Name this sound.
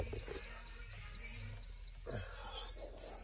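warning buzzer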